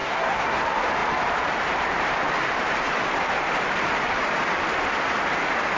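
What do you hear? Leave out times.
Large concert-hall audience applauding.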